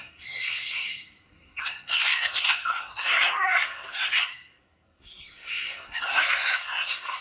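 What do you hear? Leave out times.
Green-winged macaws squawking.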